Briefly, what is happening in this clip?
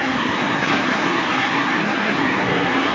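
Volvo EC290B long-reach excavator's diesel engine running steadily under hydraulic load as it swings and raises its boom; its pitch shifts slightly with the work.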